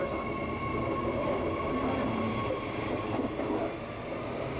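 Queensland Rail electric train moving along the platform: a steady electric whine over the rumble of its wheels. The whine fades about four seconds in.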